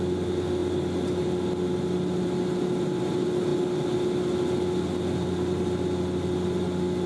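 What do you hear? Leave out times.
Steady drone of a Bombardier Dash-8 Q400's twin turboprops and propellers heard inside the cabin during the climb after take-off, a constant low hum held at several fixed pitches over a rushing noise.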